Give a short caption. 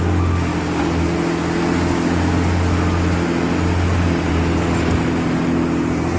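Tata Hitachi EX200 hydraulic excavator's diesel engine running steadily under load while it digs, with a few sharp clicks or knocks from the working machine.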